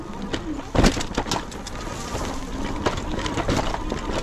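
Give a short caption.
Engwe M20 electric fat-tire bike rattling as it is ridden over a bumpy dirt trail: a fast, irregular clatter of knocks.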